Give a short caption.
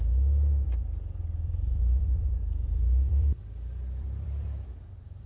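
Off-road 4x4 trucks' engines running at low speed as they crawl over rock. The low rumble rises and falls in loudness throughout.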